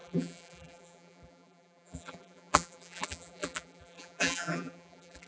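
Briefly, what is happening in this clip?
Computer keyboard keys clicking in short, irregular taps.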